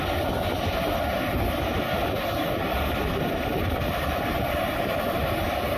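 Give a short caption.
F-35 jets running on the ramp during start-up: a steady jet roar.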